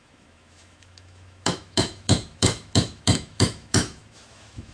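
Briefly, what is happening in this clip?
A small hammer taps a steel pin into the steel lower tang assembly of a Winchester Model 94AE, driving it through the trigger stop safety.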